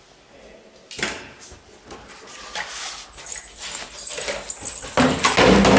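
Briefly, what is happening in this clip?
Large empty plastic water-dispenser bottle knocked about on a tiled floor.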